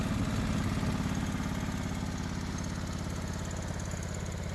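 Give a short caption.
John Deere 425 lawn tractor's 20 HP liquid-cooled OHV V-twin engine running steadily.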